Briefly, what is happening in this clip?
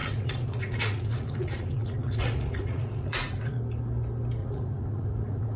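A person eating instant noodles: short slurps and chewing, with a metal fork scraping and clinking in a ceramic bowl.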